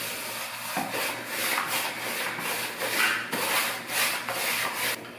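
A hand applicator rubbed back and forth over a rough painted concrete wall, working in tinted acrylic varnish for a patina. It makes quick, even rubbing strokes, about two or three a second.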